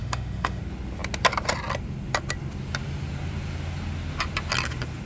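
Sharp plastic clicks and rattles as the compartment cover on the back of a vintage portable radio is prised open and handled, in a quick run of clicks and then a short second cluster near the end, over a steady low hum.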